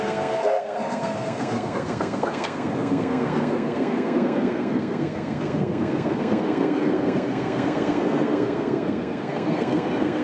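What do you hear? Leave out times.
Steam-hauled passenger train passing close by.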